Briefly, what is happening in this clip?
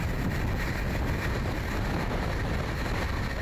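Steady rumble and clatter of trains running side by side: a diesel-hauled double-stack container freight on the parallel track, heard from a moving train.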